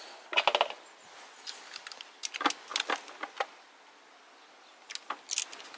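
Irregular metallic clicks and clinks of hand tools, with a quick cluster about half a second in, a scattered run of clicks around three to four seconds, and a few more near the end, as the motorcycle's radiator mounting bolts are loosened.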